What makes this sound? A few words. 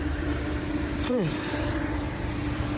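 car engine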